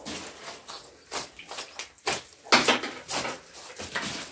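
Irregular sharp knocks and scrapes of pork being cut and handled on a steel butchering table, the loudest few in the middle.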